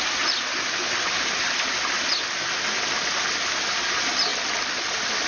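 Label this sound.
waterfall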